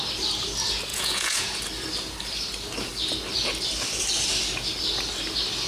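Small birds chirping repeatedly in the background, high and short, with one short sharp clink about a second in.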